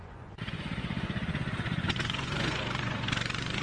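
A mini bike's small engine idling, then, about half a second in, opening up loudly and running hard as the bike pulls away across the grass.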